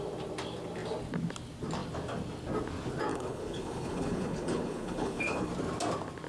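Schindler hydraulic elevator car travelling, heard from inside the car: a steady hum and rumble with a few light clicks and knocks, and one short high beep about five seconds in.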